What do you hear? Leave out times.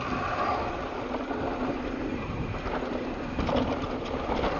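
Trek Slash full-suspension mountain bike riding down a dirt trail: continuous tyre noise and rattling of the bike over the ground, with a steady buzzing drone that comes and goes and scattered knocks from bumps.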